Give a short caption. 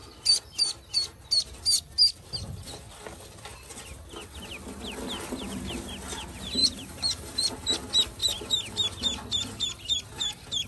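A brood of Pekin ducklings peeping continuously: many high, thin calls that slide downward.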